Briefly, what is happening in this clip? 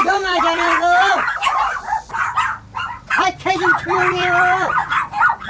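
A large pack of dogs barking, yelping and howling together in a continuous din.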